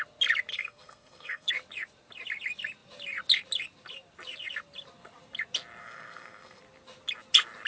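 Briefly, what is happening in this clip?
Budgerigars chirping and warbling in quick, dense runs of short chirps, with a couple of brief pauses.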